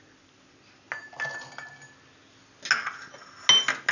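Metallic clinks and knocks from a small steel mortar as peeled garlic cloves are dropped in and handled, some strikes ringing briefly. The strikes come a few at a time, more of them in the second half.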